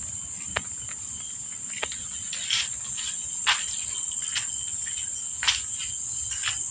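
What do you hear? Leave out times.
Insects droning in one steady high-pitched tone, over a low background rumble.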